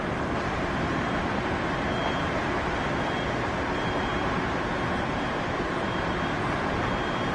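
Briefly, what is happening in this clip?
Steady engine drone with a faint thin whine above it, holding level without rising or falling.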